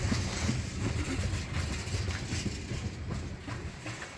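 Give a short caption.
Freight train tank cars rolling past at close range: a steady low rumble of steel wheels on rail, broken by many irregular clicks and clunks.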